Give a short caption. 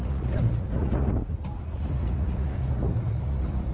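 Three 300 hp outboard motors running at low speed, a steady low hum, mixed with wind on the microphone and water rushing and splashing around the boat.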